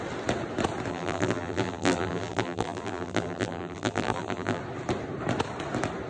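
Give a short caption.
Many fireworks and firecrackers going off at once across the city.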